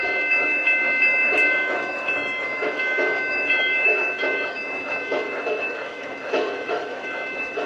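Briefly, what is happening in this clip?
O-gauge model train rolling around a three-rail track, its wheels clattering rhythmically over the rails, with a steady high ringing tone over the clatter.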